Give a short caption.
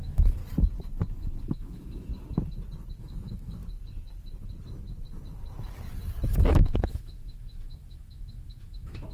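Irregular dull thumps and knocks.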